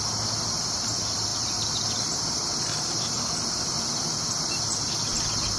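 Steady, high-pitched chorus of insects trilling continuously, without a break.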